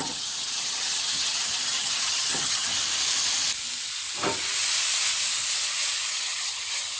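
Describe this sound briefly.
Sliced sausage, green peppers and onions sizzling in a frying pan as they are stirred with a wooden spatula, with a few sharp knocks of the spatula against the pan.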